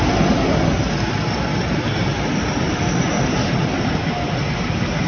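Several heavy trucks, among them a sewer suction-cum-jetting tanker, driving slowly in a convoy: a steady engine drone mixed with road noise.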